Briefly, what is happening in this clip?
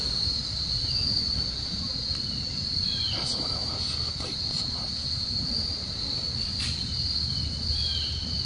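Steady high-pitched insect chorus of crickets in the woods, running without a break.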